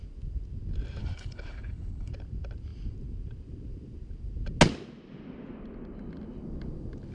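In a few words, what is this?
gunshot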